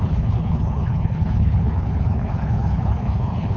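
A vehicle engine idling steadily nearby, a loud, even, low-pitched running sound.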